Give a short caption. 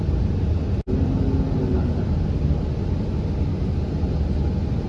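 City transit buses running and pulling away past a covered platform, a steady low engine drone with engine pitch rising and falling as they accelerate. The sound changes abruptly several times, one pass after another.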